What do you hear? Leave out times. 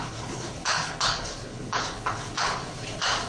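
Chalk writing on a chalkboard.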